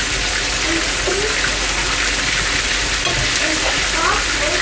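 Breaded chicken wingettes sizzling steadily as they fry in hot oil in a frying pan, being turned with tongs, with one sharp click about three seconds in.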